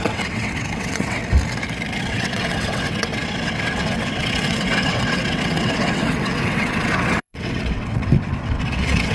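Hand-cranked blower whirring steadily as it forces air into a charcoal brazier for roasting corn on the cob, with a few light clicks. The sound cuts out very briefly about seven seconds in.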